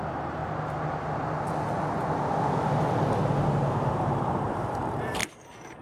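Steady road traffic noise with a low engine hum, swelling to its loudest about two and a half to three and a half seconds in. About five seconds in there is a sharp knock, after which it drops quieter, and a second smaller knock follows about a second later.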